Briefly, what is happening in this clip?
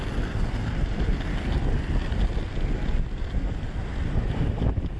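Wind rushing over the action camera's microphone during a fast downhill skateboard ride, over the rumble of the cruiser board's wheels rolling on asphalt. The noise is loud and steady.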